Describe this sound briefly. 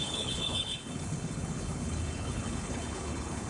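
Steady street-traffic rumble.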